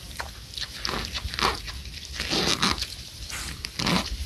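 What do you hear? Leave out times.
A dog sniffing and making a series of short, low sounds, several in a row.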